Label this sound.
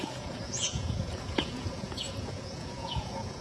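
animal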